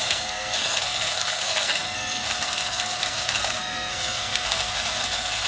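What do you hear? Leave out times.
Philips Norelco MG9000 cordless all-in-one trimmer, fitted with its body-trimmer head without the skin guard, running as it cuts face stubble. It makes a steady buzz that flickers slightly now and then.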